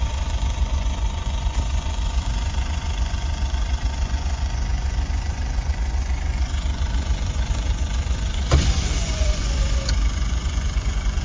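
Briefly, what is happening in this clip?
Car engine running, heard from inside the cabin as a steady low rumble.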